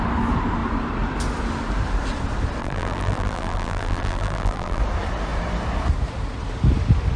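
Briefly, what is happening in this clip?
Police car siren in a slow wail.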